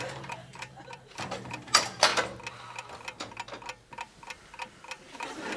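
Steady, regular ticking, a few ticks a second, with two louder clicks about two seconds in and a faint low hum that fades out early.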